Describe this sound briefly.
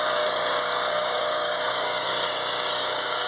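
Engine and hydraulics of a log splitter running steadily while it splits oak rounds on a four-way wedge.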